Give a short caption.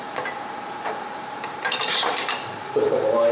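Wood rubbing and rasping against a tool or abrasive on a spinning wood lathe, in uneven passes.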